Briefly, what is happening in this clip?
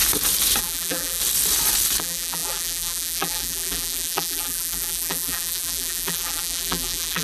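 Chopped garlic sizzling in melted butter in a nonstick frying pan while a spatula stirs it: a steady high hiss with frequent small clicks and crackles.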